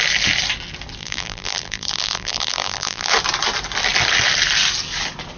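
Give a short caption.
A sealed cardboard box of trading cards is torn open and its foil card packs are ripped and crinkled open.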